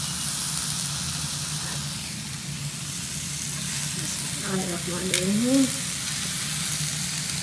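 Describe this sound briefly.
Grilled peppers, tomatoes and onions sizzling steadily in a hot nonstick frying pan whose cooktop has just been switched off, with a few light clicks of metal tongs.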